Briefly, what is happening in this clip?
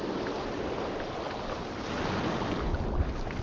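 Surf washing in the shallows.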